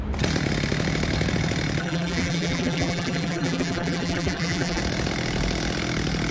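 Two-stroke Stihl chainsaw starting up about half a second in, then idling steadily while it lies on the ground.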